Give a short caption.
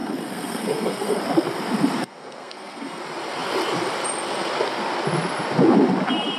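Town street traffic and road noise heard from a moving bicycle, with cars and a truck running close by. The sound changes abruptly several times, as short stretches are cut together.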